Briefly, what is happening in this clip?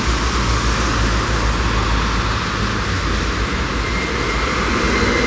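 Electric multiple unit train pulling in slowly alongside the platform: a steady deep rumble of wheels and running gear on the track.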